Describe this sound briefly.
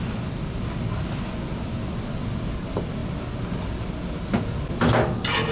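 Dough being pulled and cut out of a stainless-steel dough mixer: scattered knocks and scrapes of hands and a knife against the metal over a steady low machine hum.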